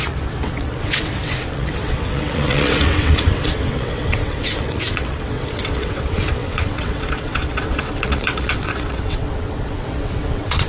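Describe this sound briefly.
Scattered metallic clinks and knocks of a heavy 24V starter motor being worked on with hand tools: a driver on its housing screws and metal parts handled.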